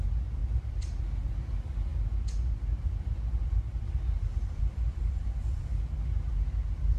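Steady low rumble of a car interior on the move, from a film soundtrack recorded off a screen, with two faint short hisses about a second and two seconds in.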